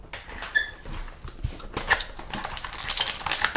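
Hands tearing open a sealed 2020 Panini Obsidian football card box: a dense run of quick crackles from the wrapper and cardboard, getting busier about halfway through.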